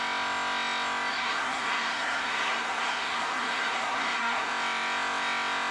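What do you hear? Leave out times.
DeWalt variable-speed rotary polisher running steadily with a whine, its cutting buff working the metal of a car wheel during the cut stage of polishing.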